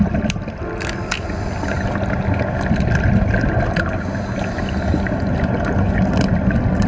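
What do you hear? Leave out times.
Underwater sound inside a large aquarium tank.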